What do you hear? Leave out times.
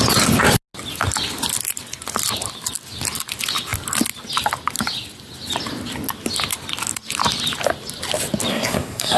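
Golden retriever chewing on a wooden stick close up: dense crackling and snapping of wood between her teeth.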